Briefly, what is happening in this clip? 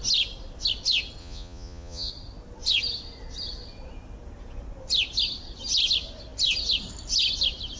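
A small bird chirping over and over in quick runs of high notes.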